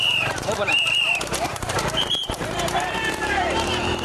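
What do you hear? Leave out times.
Men shouting and cheering on a racing horse cart, several voices at once and unbroken.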